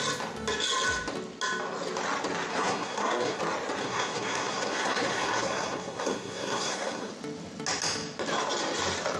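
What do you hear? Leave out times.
Metal spoon stirring thick korma gravy in a metal pot, scraping along the bottom and sides with irregular clinks against the pot.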